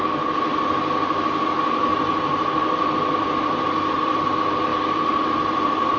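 Steady background hiss with a constant high whine and fainter lower hum tones, unchanging throughout: room and recording noise with no distinct events.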